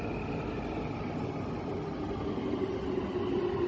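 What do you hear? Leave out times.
London Underground train coming into the platform, its motor whine falling slowly in pitch over a steady rumble as it slows and grows a little louder.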